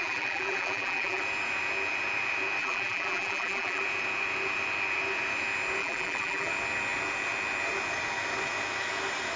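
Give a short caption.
Small electric grinder with a mounted grinding stone running at a steady high whine, lightly grinding the worn journals of a WSK 125 gearbox main shaft as it turns in a lathe under automatic feed. The lathe runs under it. This is a light pass that throws only faint sparks while the barrel-worn shaft is trued up.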